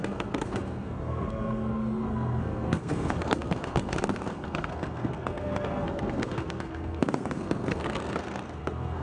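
Fireworks display: many bangs and crackles from bursting shells in quick succession, over a continuous rumble.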